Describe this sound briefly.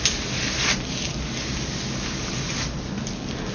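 Unbrush detangling brush pulled through wet, conditioner-coated natural hair.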